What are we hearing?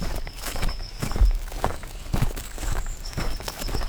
Sound effects > Human sounds and actions
Walking on dirt and a few cobble country side path
Subject : Walking, holding a tripod with a Tascam FR-AV2, Rode NT5 Date YMD : 2025 04 18 Location : Gergueil France. Hardware : Tascam FR-AV2, Rode NT5 WS8 windcover. Weather : Half cloudy half clear. Little to no wind. Processing : Trimmed and Normalized in Audacity.
country-side, dirt, earth, foot-steps, footsteps, FR-AV2, gravel, NT5, path, Rode, Tascam, walking